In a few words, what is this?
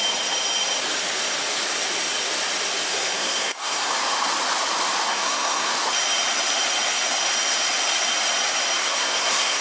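handsaw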